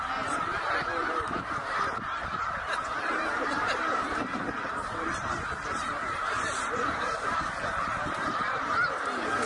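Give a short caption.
A huge flock of snow geese calling all at once: thousands of overlapping honks blend into a steady, unbroken din.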